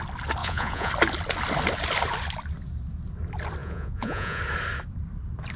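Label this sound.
breathing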